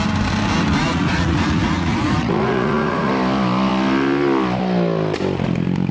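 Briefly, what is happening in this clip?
Dirt bike engines revving up and down in quick sweeps.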